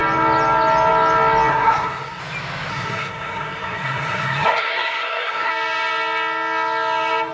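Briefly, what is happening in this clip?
WDP-4B (EMD GT46PAC) diesel locomotive sounding its air horn in two long blasts.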